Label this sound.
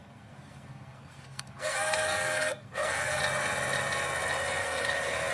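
jack motor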